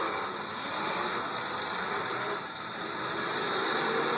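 Many demolition derby cars' engines revving together, a loud dense din with pitches rising and falling.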